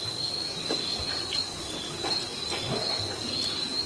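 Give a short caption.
Night insects trilling steadily at a high, even pitch, with a few faint clicks and smacks from hand-eating.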